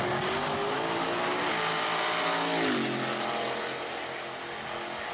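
Boosted Mustang drag car launching and accelerating hard, engine pitch climbing, then dropping sharply on a gear change about three seconds in before pulling on again.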